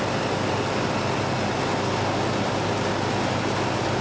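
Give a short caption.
Twin-screw extruder and pelletizer line running.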